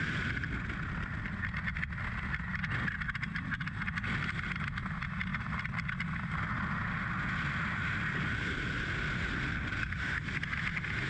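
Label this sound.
wind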